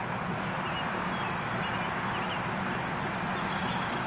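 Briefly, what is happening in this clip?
Outdoor ambience: a steady faint hiss and low hum, with small birds giving short high chirps now and then.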